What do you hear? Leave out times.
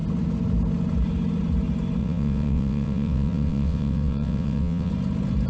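Engine of a 1500-horsepower Chevy S10 street truck running at a steady cruise, heard from inside the cab.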